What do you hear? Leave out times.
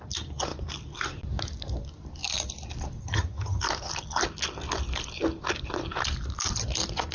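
Close-miked crunching and chewing of crisp lettuce leaf and shrimp salad.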